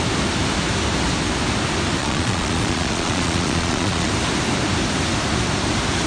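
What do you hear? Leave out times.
Huka Falls' white water rushing through its narrow rock channel on the Waikato River: a steady, unbroken rush of churning rapids.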